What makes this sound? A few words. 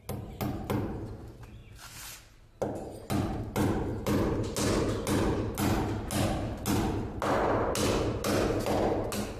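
hammer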